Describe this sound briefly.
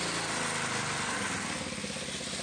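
Small gasoline-engine water pump running.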